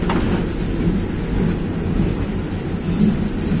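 Steady low running rumble of a moving electric commuter train, heard from inside the car, with a faint brief high squeak about a third of a second in.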